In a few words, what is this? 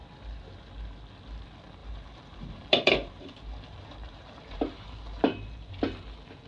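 stirring spoon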